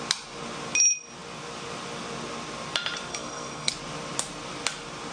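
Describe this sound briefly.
Scattered, irregular hammer strikes on a round punch and the steel anvil as a hole is punched and drifted through a hot 1/8-inch steel blank, with metallic clinks as tools are set down and short rings after some blows. A steady forge-blower hum runs underneath.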